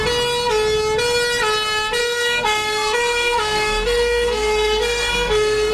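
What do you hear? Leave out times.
Sirens of passing emergency vehicles: a wailing siren sweeps up and down.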